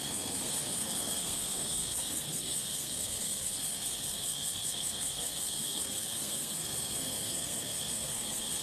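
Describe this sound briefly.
Sea waves washing in over and around shoreline boulders in a steady, gently swelling wash. Over it runs a continuous high-pitched trilling chorus of insects.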